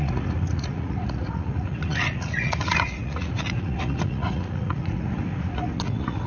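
Handling noise from a toy RC car's plastic remote and its packaging: scattered small clicks and rustles over a low steady hum.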